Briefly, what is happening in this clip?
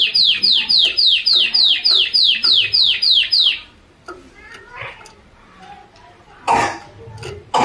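White domestic canary singing in two long phrases of high warbles and rapid trills.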